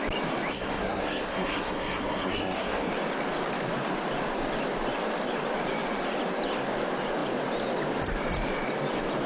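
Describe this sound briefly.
Outdoor bush ambience.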